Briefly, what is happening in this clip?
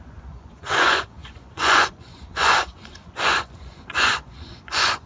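A person inflating a Belbal 14 balloon by mouth.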